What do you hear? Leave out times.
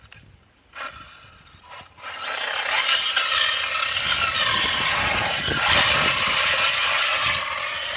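Xinlehong Q901 RC car driven hard, its electric motor and drivetrain whirring and its tyres scrabbling over the ground as it spins.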